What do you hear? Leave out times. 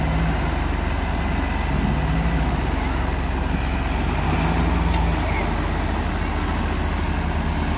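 Two tractor diesel engines, a Mahindra 575 DI and a Deutz-Fahr, running hard under load as the chained tractors pull against each other in a tug-of-war.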